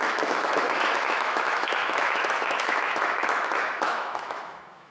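Audience applauding, a small group clapping steadily and then dying away about a second before the end.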